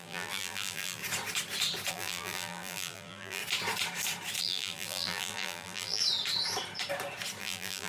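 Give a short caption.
Kitchen knife slicing a red onion on a bamboo chopping board.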